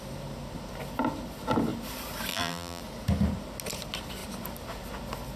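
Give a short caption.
Thorens TD 170 turntable being handled and set going: a series of sharp mechanical clicks and knocks from its controls and tonearm mechanism.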